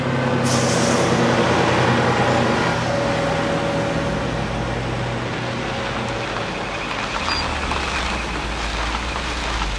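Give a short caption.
Street traffic: a city bus's diesel engine running as it passes.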